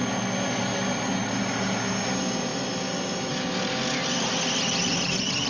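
Vehicle engine running at a steady pitch. About three and a half seconds in, a high, pulsing squeal comes in over it and cuts off suddenly near the end.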